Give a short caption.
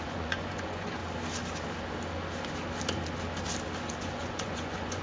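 Small metal tool clicks and scrapes on a truck's front wheel hub as a pick and needle-nose pliers work at the grease cap and the cotter pin in the spindle nut. A steady low hum runs underneath.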